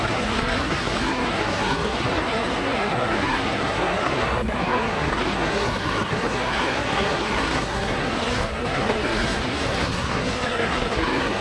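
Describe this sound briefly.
Loud, steady wind noise buffeting the microphone of the camera on a DJI F550 hexacopter in flight, with a faint wavering hum of the motors beneath; the craft is struggling against strong gusts.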